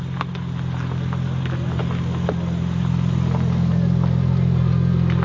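BMW M4 CSL's twin-turbo straight-six, breathing through a loud custom exhaust, running at a steady low idle with an even pitch and growing gradually louder.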